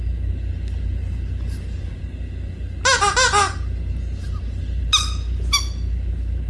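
Rubber squeaky dog toy squeaking as a dog bites down on it. There is a quick run of about four squeaks about two and a half seconds in, two single squeaks a few seconds later, and another run of squeaks near the end. A low steady hum runs underneath.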